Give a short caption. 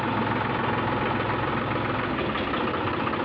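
Diesel tractor engine running steadily while the tractor is driven slowly along a muddy farm track, heard from the driver's seat.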